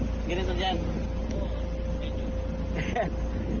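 A boat's engine running steadily under way: a constant low drone with a steady hum above it. A few short bits of voice come through over it.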